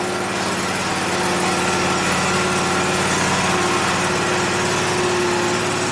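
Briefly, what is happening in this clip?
Scag Tiger Cat zero-turn mower engine running steadily while the mower is maneuvered and turned around.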